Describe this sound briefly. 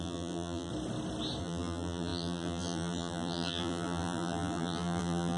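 A steady mechanical hum.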